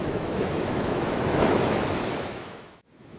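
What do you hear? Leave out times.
A steady rushing noise, like surf, that swells and eases.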